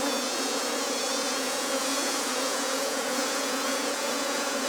SBG, Apiculturat - Enjambre en acción
Apertura de una de las colmenas. El enjambre sale con rapidez, alertado por tan repentina visita.
St Bartomeu del Grau, Spain, 4 August 2011, 17:45